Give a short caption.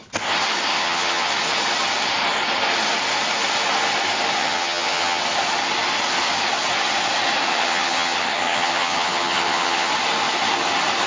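Handheld gas torch burning with a steady, loud hiss as its flame heats a brass pipe union for silver soldering.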